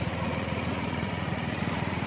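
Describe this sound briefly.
Small Honda petrol engine running steadily, driving a screw press that squeezes grated pulp.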